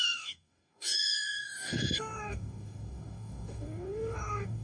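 Cat meowing: two loud, high-pitched cries in the first two seconds, the first falling in pitch and the second drawn out. Then come a few shorter meows over a steady low rumble.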